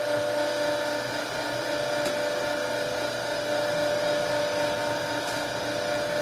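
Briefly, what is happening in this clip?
Steady hum of a homemade wooden double-capstan torque amplifier running, its motor-driven metal capstan drums turning continuously under rope wraps.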